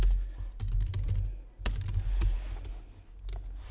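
Typing on a computer keyboard: a quick run of keystrokes at first, then a few scattered key clicks.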